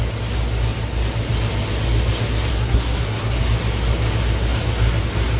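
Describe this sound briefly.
Steady low drone of large greenhouse ventilation fans, a constant rumble with an airy hiss over it.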